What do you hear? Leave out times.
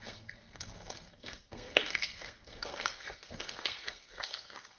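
Hands kneading, squeezing and stretching a large clear slime studded with beads and glitter, giving irregular sticky squelches and small clicking pops.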